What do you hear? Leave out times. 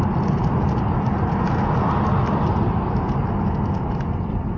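Steady low rumble of engine and tyre noise inside the cabin of a moving car cruising along a main road.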